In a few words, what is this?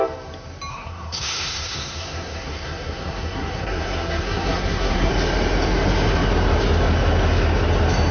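freight train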